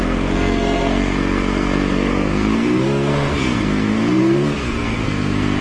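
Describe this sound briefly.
A 450cc four-stroke single-cylinder dirt bike engine being ridden, its pitch rising and falling again and again as the throttle is opened and closed.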